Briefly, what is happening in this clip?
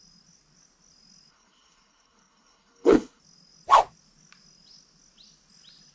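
Three short, loud sounds.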